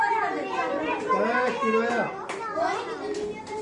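Children and adults talking over one another in lively, overlapping chatter, with a few light clicks in the second half.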